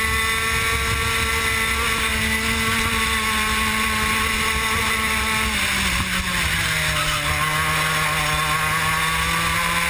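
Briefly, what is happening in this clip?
Two-stroke racing kart engine heard close up from a camera on the kart at racing speed. Its pitch rises and falls with the kart's speed.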